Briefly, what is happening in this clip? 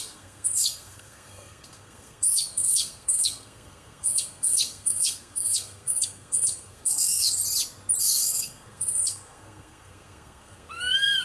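Baby long-tailed macaque squeaking.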